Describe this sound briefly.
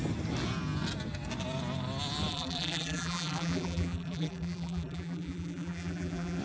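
Motocross motorcycle engine running loud at high revs, its pitch rising and falling again and again as the throttle is worked.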